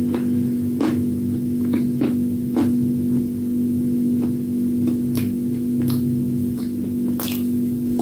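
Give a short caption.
Biting and chewing a soaked block of white Turkestan chalk: many short, sharp crunches and clicks at irregular intervals, over a steady low hum.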